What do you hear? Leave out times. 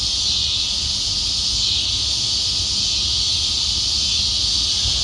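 A chorus of cicadas in the trees.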